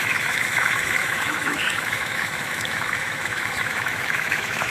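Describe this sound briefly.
Water pouring from a black irrigation pipe into a flooded earthen basin around a tree, a steady rushing and gurgling.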